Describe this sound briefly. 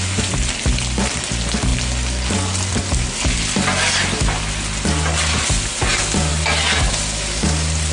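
Beaten eggs and diced potato, bacon and chorizo sizzling on a hot Blackstone steel flat-top griddle, with metal spatulas scraping and tossing the mixture on the griddle surface in irregular strokes.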